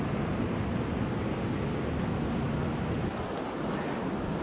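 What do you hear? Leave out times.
Whitewater rapids rushing over rock ledges, a loud steady wash of water.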